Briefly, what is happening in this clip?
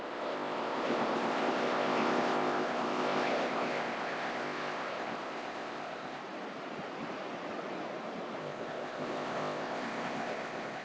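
Ocean surf breaking on a sandy beach.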